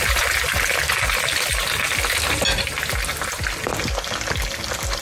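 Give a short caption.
Bammy (cassava flatbread) frying in shallow oil in a pan, with steady sizzling and crackling.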